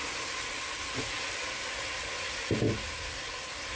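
Sliced onions frying in ghee and oil in a pan with a steady sizzle, and two quick knocks about three seconds in.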